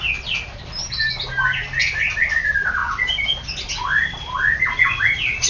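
White-rumped shamas (murai batu) calling: a quick string of short chirps and whistled notes that slide up and down in pitch.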